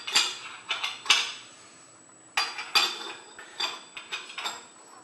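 Metal brake parts clinking and scraping against a bicycle's rear hub as they are handled and threaded on. An uneven string of sharp metallic clinks, the loudest near the start and around three seconds in, growing fainter toward the end.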